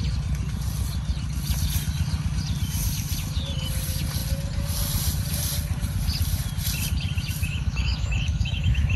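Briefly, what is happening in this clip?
Outdoor ambience.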